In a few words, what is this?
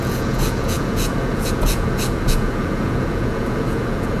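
charcoal drawing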